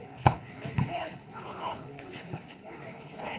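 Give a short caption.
A volleyball being struck during a rally.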